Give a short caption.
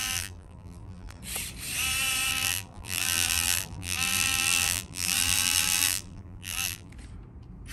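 Vessel 220USB cordless electric screwdrivers running in short bursts.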